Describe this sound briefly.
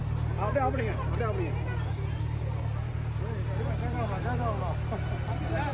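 A sport motorcycle's engine idling with a steady low hum, under the chatter of a crowd of many voices talking over each other.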